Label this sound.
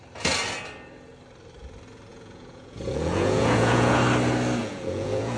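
lawn mower engine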